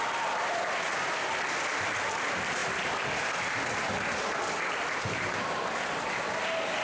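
A crowd of spectators applauding steadily, with a few shouts at the start and near the end.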